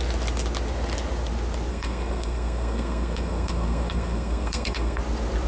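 Light, irregular clicks and taps as the flat pieces of a collapsible wig stand are handled and locked together and its small ring piece is fitted on. About ten sharp clicks, more of them in the second half.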